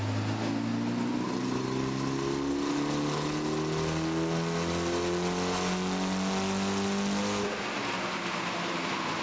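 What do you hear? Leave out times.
Turbocharged 2.0-litre four-cylinder of a Mitsubishi Lancer Evolution VI at full throttle on a chassis dyno.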